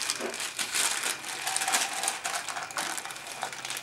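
Baking paper rustling and crinkling as it is peeled back from a chilled slice and handled on the bench.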